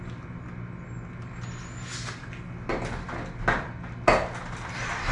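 Cordless drill driving a screw through a PVC pipe coupler into a metal garage door panel in a few short spurts, with sharp knocks against the door, one loudest a little past the middle.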